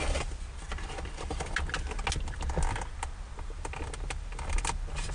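Scattered clicks and light metallic rattles from parts and trim being handled at a car's centre console, over a steady low rumble.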